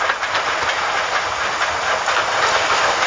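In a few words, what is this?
steam locomotive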